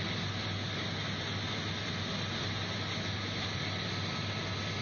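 Helicopter in flight heard from inside the cabin: a loud, steady drone of engine and rotor noise with a strong low hum.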